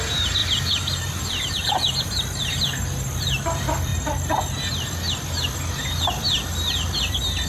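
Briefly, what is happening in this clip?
Chickens clucking and chirping, with many short, high chirps repeating throughout over a faint low rumble.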